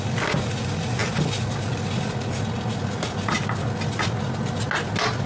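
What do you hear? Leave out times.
Chef's knife slicing an onion on a wooden cutting board.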